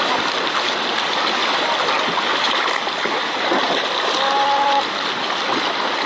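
Choppy sea water sloshing and splashing around a kayak, with a few sharp knocks and a short steady call about four and a half seconds in.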